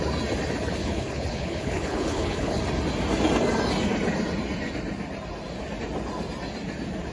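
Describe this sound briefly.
Freight train cars, mostly tank cars and boxcars, rolling past at speed with the wheels rumbling and clacking over the rails.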